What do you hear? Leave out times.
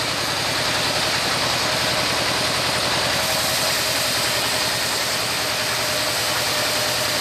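Single-cylinder stationary diesel engine running steadily, driving a vertical band sawmill as it rips a wooden beam lengthwise. The noise is loud and continuous, and its upper hiss changes a few times as the cut goes on.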